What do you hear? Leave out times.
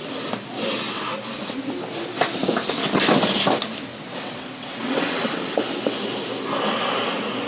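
Pencil scratching on paper in short strokes as letters are written, faint throughout.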